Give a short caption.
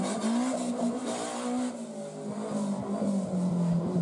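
Engine of a modified off-road 4x4 competition vehicle revving up and down again and again under load as it climbs and crawls over rough dirt, with about six rises and falls in pitch.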